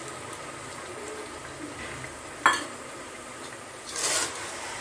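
Cooking in a metal pot: a single sharp metal clink about halfway through, then a steel spoon stirring and scraping through chicken and tomato puree in the pot about a second later.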